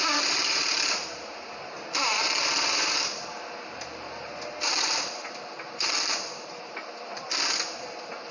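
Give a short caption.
Impact wrench hammering on a car's wheel lug nuts in eight bursts.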